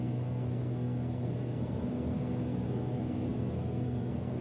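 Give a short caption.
Beechcraft Baron's twin six-cylinder piston engines and propellers droning steadily inside the cabin.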